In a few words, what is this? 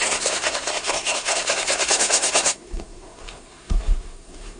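rubbing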